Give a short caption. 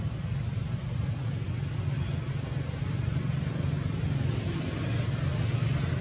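Steady low rumble and hiss of outdoor background noise.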